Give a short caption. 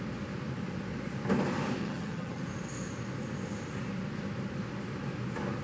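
A steady mechanical rumble and hiss with a low hum, swelling a little in a few stretches.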